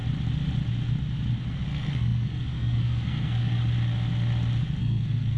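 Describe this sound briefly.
Cessna 152's four-cylinder Lycoming O-235 engine and propeller running steadily at low power, heard from inside the cockpit.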